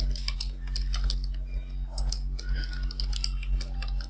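Typing on a computer keyboard: quick, irregular keystroke clicks with short pauses between bursts of keys. A steady low electrical hum sits underneath.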